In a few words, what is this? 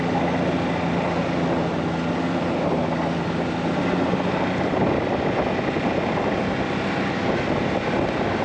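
snowmobile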